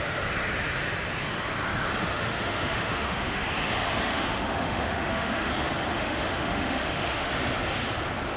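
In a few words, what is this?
jet engine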